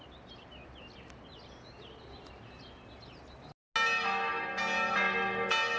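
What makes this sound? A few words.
church bell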